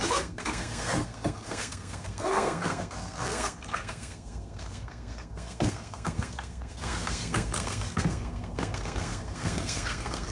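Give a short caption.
Irregular rustling and scraping handling sounds with a few sharp clicks.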